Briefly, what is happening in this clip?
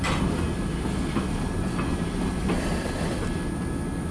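Freight train cars, covered hoppers and tank cars, rolling past with a steady rumble of steel wheels on the rails. Scattered clicks and clanks run through it as the wheels cross rail joints.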